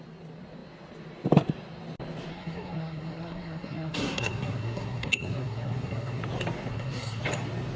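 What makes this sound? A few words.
power wrench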